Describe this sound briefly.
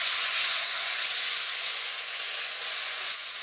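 Hornby Blue Rapier (class 395 Javelin) model train running at speed on its track.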